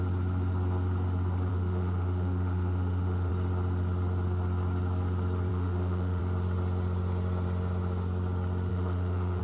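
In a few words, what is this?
airboat engine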